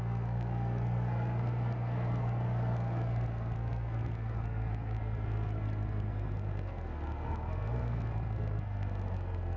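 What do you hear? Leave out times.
BMW airhead motorcycle's R80 air-cooled flat-twin engine running under way at steady revs.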